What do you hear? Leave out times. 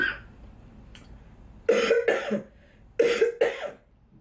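A woman's dry coughing.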